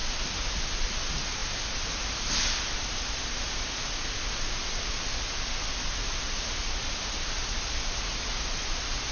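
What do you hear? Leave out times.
Steady loud hiss of a digital recorder's night recording turned up high.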